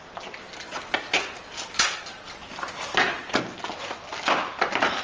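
Footsteps and scuffing on a concrete floor: a string of irregular light knocks and scrapes, a few a second, with a few sharper knocks.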